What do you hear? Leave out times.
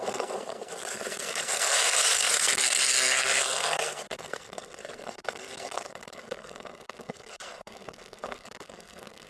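Mitsubishi Lancer Evolution rally car driven hard on a gravel stage.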